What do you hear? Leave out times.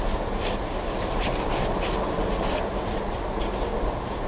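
Gloved fingers pressing soil down around the inside edges of a small plant pot: soft, scratchy rustling with irregular light ticks, over a faint steady background noise.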